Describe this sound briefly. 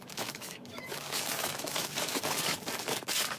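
Crinkling and rustling of a paper instruction sheet and packaging being handled and unfolded, with many small irregular crackles.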